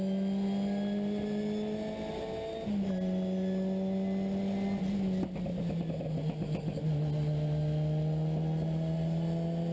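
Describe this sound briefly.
Ford Escort Cosworth rally car's turbocharged four-cylinder engine racing at full throttle, heard from inside the cabin. The pitch climbs through each gear and drops sharply at each of several gear changes.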